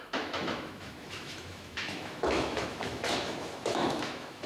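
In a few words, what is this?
footsteps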